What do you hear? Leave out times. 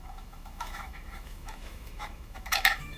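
Small plastic clicks and ticks from handling a black plug-in power adapter, coming irregularly.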